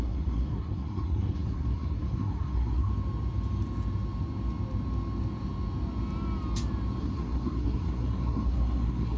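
Cabin noise of a Boeing 737 MAX 8 climbing out just after takeoff: its CFM LEAP-1B engines at climb power give a loud, steady rumble with a steady whine over it, heard from a window seat beside the engine. A brief click comes about six seconds in.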